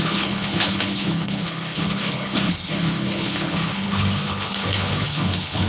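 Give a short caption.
Snail meat with garlic and green chilli sizzling as it fries in butter in a small frying pan, with frequent small pops, while a wooden spatula stirs and scrapes it around the pan.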